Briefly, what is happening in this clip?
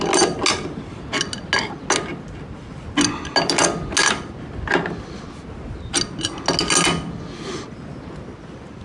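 Steel hand wrenches clinking and clicking against the steel nuts, bolts and bracket of a hydraulic thumb mount as the bolts are tightened down. The clicks and clanks come in irregular clusters of quick strokes.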